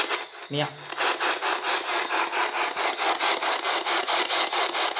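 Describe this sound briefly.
P-SB11 spirit box radio sweeping the AM band: radio static chopped into rapid pulses as it jumps from station to station.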